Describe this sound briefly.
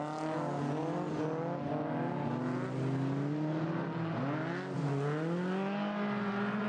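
Several 1660 Modified stockcars racing together on a dirt oval. Their engines overlap, each rising and falling in pitch as the drivers rev through the corners and lift off.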